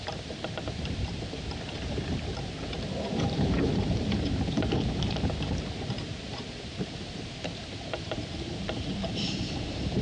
Maribor, Slovenia - one square meter: reed and cable
a dead reed and a heavy, rusted iron cable, both originating on the shore but with ends below the surface of the water. the reed vibrates in the wind like an aeolian harp. recorded with contact microphones. all recordings on this spot were made within a few square meters' radius.